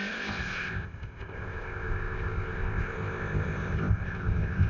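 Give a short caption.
BMW F82 M4's twin-turbo straight-six heard through an Fi Exhaust catless pipe and valvetronic catback with quad tips, accelerating hard: the exhaust note climbs, drops at each upshift and climbs again.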